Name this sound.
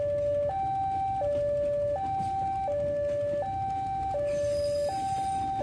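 level crossing alarm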